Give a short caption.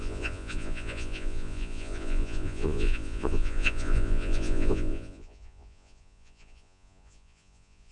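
Underwater sound heard through a GoPro's waterproof housing.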